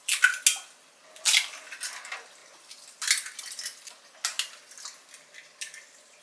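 Eggs cracked one after another into a glass measuring jug: a series of sharp shell cracks and light taps, with the soft splash of the egg dropping in.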